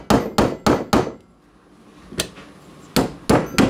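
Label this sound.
hammer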